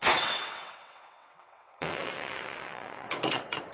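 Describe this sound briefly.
A Hi-Point 995TS 9mm carbine firing at steel targets.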